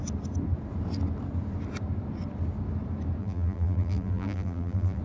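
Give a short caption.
Scattered metallic clicks and light scrapes from parts of a lifeboat engine's cooling water pump being handled during dismantling, over a steady low machinery hum.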